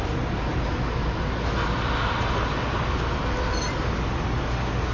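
A running engine's steady low rumble under a broad hiss, with no strokes or breaks.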